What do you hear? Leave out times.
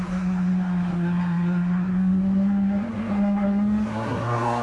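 Sports car engines running as the cars drive slowly by in traffic.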